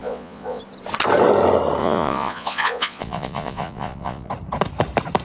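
Mute swan flying in low over the water, a fast, even run of whooshing wingbeats that grow louder as it comes in to land. Before the beats there is a loud rushing noise.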